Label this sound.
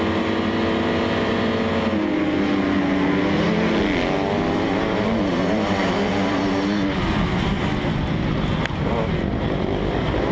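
motocross bike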